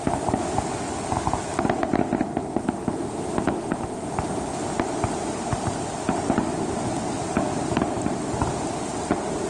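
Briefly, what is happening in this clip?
Fireworks shells bursting overhead: clusters of many short, sharp pops and crackles that come and go over a steady background hiss.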